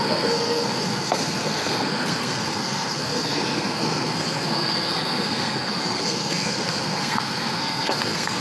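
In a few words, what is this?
insects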